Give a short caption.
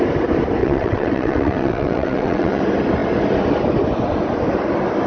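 Strong wind buffeting the phone's microphone: a steady rushing rumble, with a faint steady low hum underneath.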